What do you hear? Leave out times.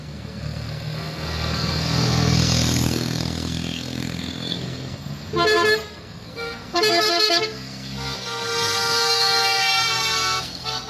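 Classic Fiat 500s driving past one after another, their air-cooled two-cylinder engines swelling and fading as each goes by. Over them come horn toots.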